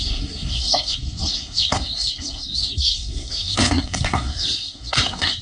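Small birds chirping continuously over a low rumble, with a few sharp knocks; the loudest knock comes about three and a half seconds in.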